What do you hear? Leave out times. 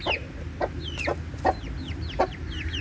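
Young Sussex chickens peeping without pause.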